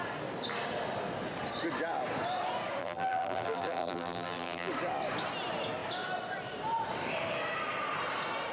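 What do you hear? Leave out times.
Basketball gym ambience: many players and spectators talking and calling out at once, with a basketball bouncing on the hardwood floor now and then, all echoing in a large hall.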